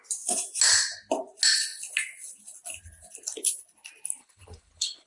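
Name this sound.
food preparation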